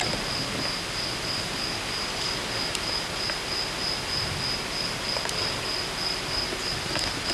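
A steady, evenly pulsing high-pitched trill like an insect's, with a few faint ticks.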